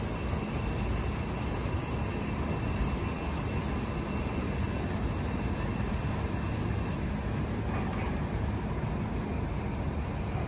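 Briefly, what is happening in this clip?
Steady low rumble of idling engines and street traffic.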